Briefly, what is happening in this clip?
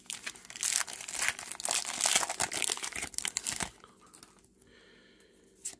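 A foil trading-card pack being crinkled and torn open.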